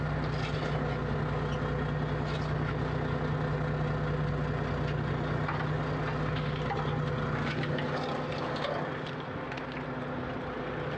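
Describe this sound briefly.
The fishing boat's engine-driven machinery.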